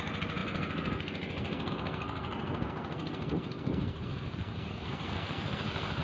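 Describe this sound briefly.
Small inboard boat engine running steadily under way, with water rushing and splashing along the hull.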